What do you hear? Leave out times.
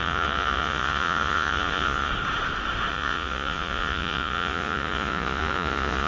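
Steady rushing hiss of skis sliding over groomed snow on a downhill run, with wind rumbling on the microphone.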